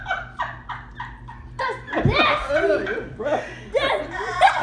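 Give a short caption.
A boy and others in the room laughing.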